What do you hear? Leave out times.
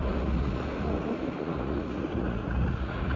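Wind rushing over an action camera's microphone during a fast ski descent, with skis hissing and scraping over packed groomed snow.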